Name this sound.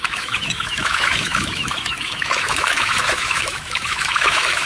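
water splash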